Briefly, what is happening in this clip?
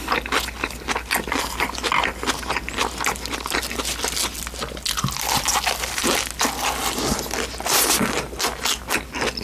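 Close-miked chewing of a lettuce wrap with grilled eel, with many irregular, crisp crunches of the fresh lettuce leaves.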